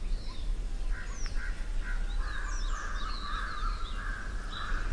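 Birds chirping and calling, with quick high chirps from about a second in, over a steady low hum.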